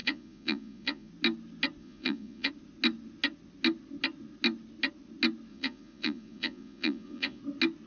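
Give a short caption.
A domestic chiming clock's movement ticking steadily.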